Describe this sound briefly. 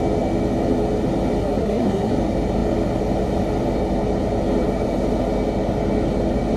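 CFM International LEAP-1B turbofan engines of a Boeing 737 MAX 8 running steadily on the ground after start-up.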